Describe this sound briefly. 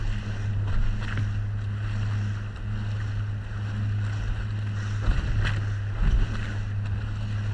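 Small boat's outboard motor running through choppy water.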